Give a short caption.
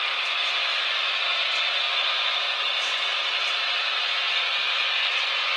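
Long model freight train, hauled by two model AC6000 locomotives, rolling up a track helix: a steady rushing hiss of many small wheels running on the rails, with a few faint ticks.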